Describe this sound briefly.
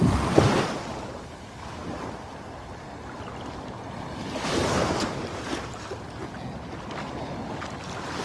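Small Gulf of Mexico waves washing up the beach and running back over the sand.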